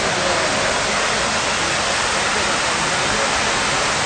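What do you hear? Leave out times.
Steady rushing of falling water, loud and even.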